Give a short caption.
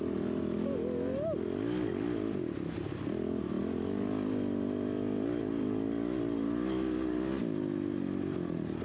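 Honda TRX450R race quad's single-cylinder four-stroke engine, revving up and down continuously as it is ridden hard along a trail, with some rattling from the machine over rough ground.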